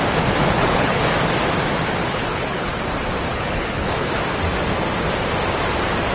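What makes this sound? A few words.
ocean waves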